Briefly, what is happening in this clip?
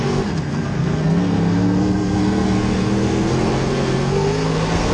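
Small-block V8 of a dirt-track modified race car heard onboard at racing speed, its pitch climbing on three long pulls down the straightaways and dropping briefly as the driver lifts off the throttle for the turns.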